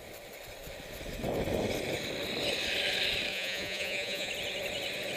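Radio-controlled dirt bike's motor and tyres running on a clay track, faint at first and growing louder from about one and a half seconds in as the bike comes closer.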